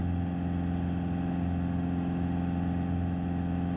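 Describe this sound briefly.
Cessna 172SP's four-cylinder Lycoming IO-360 engine and propeller running steadily at cruise power, a constant droning hum heard inside the cockpit with airflow noise over it.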